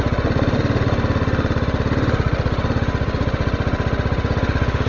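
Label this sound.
motorcycle engine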